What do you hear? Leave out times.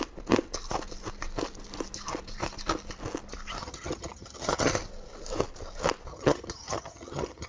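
Frost ice with buckwheat being bitten and chewed: a dense run of rapid crunching and crackling.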